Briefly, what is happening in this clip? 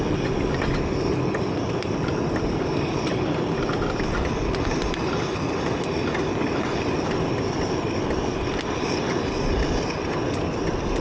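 Single-burner camp stove handled with scattered light clicks and taps.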